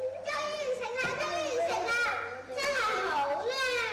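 Young children's voices, loud and continuous, with pitch that slides up and down.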